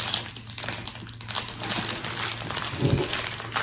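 Plastic bags of diamond-painting drills crinkling as they are handled and folded, an irregular run of small crackles.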